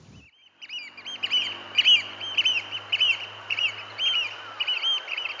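Many seabirds calling over a steady outdoor wash of sea and wind, starting about half a second in: short, sharp, arching calls, several a second, like a busy coastal colony. A faint low hum sits underneath and fades out near the end.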